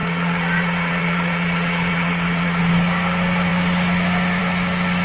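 Mobile crane's diesel engine running steadily with a low drone while it holds a railway wagon frame on its hook, the sound swelling briefly about halfway through.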